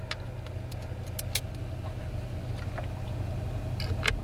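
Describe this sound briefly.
Scattered metallic clinks and jingles of small metal parts being handled: metal connector plates and screws being bent and fitted onto LiFePO4 battery cell terminals. The clinks come in bunches, over a steady low hum.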